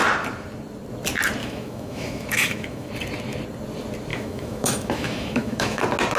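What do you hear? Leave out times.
An egg knocked sharply a few times against the rim of a small bowl to crack it.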